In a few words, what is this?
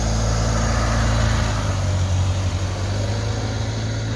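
motor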